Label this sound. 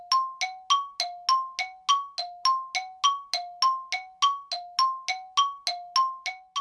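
chime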